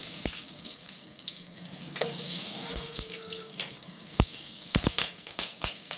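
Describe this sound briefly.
Dried red chillies, whole spices and mustard seeds sizzling in hot oil in a kadhai, with many irregular sharp pops and crackles as the mustard seeds splutter. A metal ladle stirs them in the pan.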